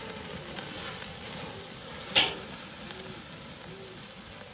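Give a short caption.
Thick bone-in tomahawk beef steak sizzling steadily on the grate of a charcoal kettle grill over very hot coals, the sound of its crust forming.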